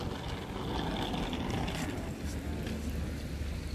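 A car driving past on a wet road: steady tyre and engine noise, with a low rumble that grows stronger in the second half.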